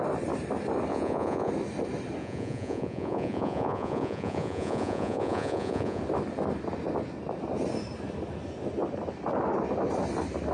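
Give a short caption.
Iron-ore freight train running along the rails, heard from on top of an open ore wagon: a steady rumble full of metallic clanks and rattles from the wagons and wheels.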